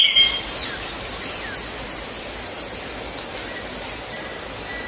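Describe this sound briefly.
Wild birds calling over a steady high drone of insects.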